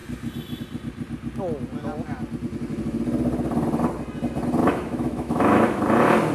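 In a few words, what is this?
motorcycle engine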